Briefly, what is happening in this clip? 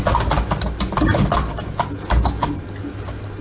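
Typing on a computer keyboard.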